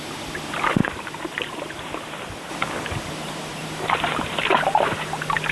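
Grass rustling and crackling as a Kishu dog pushes its nose and paws through it: a short burst about half a second in and a longer run of crackles from about three and a half seconds in until almost the end. Under it is a steady hiss.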